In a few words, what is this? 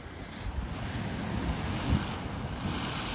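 waves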